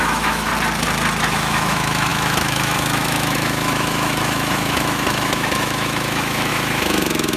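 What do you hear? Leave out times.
Honda GX270 single-cylinder engine running a portable concrete mixer with its drum turning.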